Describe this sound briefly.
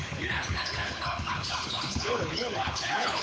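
Basketball bouncing on a hard gym court amid the chatter and shouts of players and spectators, in a large hall.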